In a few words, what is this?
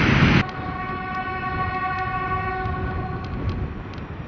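diesel locomotive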